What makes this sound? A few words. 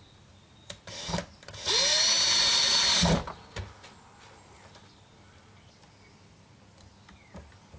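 power drill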